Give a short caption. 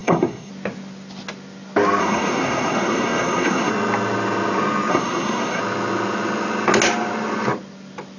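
De'Longhi Magnifica bean-to-cup coffee machine running.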